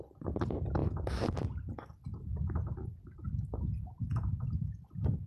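A wet fishing net being hauled by hand over the side of a small boat: water splashes and drips off the mesh, with irregular knocks and rustles against the hull. A sharp knock about a second in is the loudest sound.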